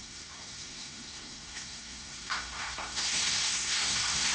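Rack of lamb searing in a hot cast-iron pan: a quiet steady sizzle, a few clicks of the meat or utensil against the pan, then a much louder burst of sizzling about three seconds in as the rack is turned to sear the other side.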